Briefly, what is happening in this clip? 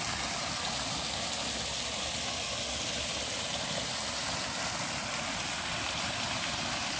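Water gushing from a spout and splashing down over rocks.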